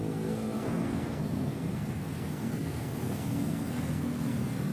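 A motor vehicle's engine running close by in street traffic, its pitch rising a little in the second half.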